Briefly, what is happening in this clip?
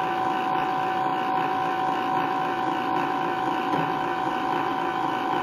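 Stepper motor driving a rotary table, turning the blank slowly at a constant rate in rotate mode for a runout check: a steady whine.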